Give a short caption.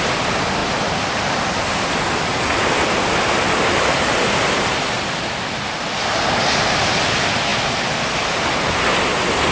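Atlantic surf breaking on a sandy beach.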